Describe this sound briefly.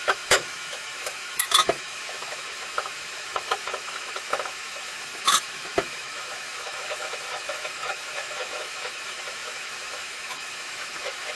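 Scattered sharp knocks and clicks of hand tools working against a bathtub, a few of them loud, over a steady hiss.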